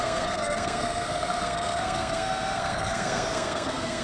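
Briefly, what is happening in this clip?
Brushless motors and propellers of a 250-size FPV racing quadcopter in flight, heard from its onboard camera: a steady high whine whose pitch drifts up and down slightly with the throttle, over a rushing of wind on the microphone.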